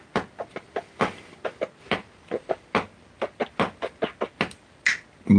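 A series of short, sharp clicks, irregularly spaced at about three a second.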